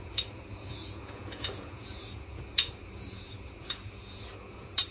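Harlex straight razor being honed on a coticule stone without tape to touch up the edge: quiet, high-pitched swishes of the blade drawn across the stone, about one stroke a second, alternating with light clicks as the blade is flipped over on its spine.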